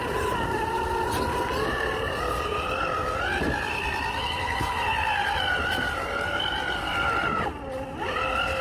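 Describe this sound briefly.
Element RC Enduro scale crawler's Hobbywing 1800kv Fusion brushless motor and geared drivetrain whining as it crawls, the pitch rising and falling with the throttle.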